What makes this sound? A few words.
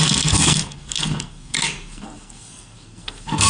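sewing machine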